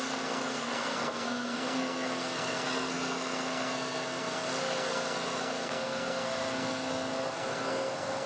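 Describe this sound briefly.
Volvo crawler excavator at work with a sorting grapple.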